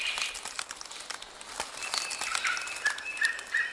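Tropical forest ambience: faint scattered clicks and rustles, a few short high whistled notes, then from about three seconds in a short high chirp repeated about three times a second.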